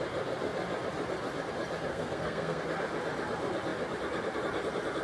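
A model freight train running on a layout's track: a steady rolling, rattling noise of wheels on rail that does not change when the caboose passes out of sight.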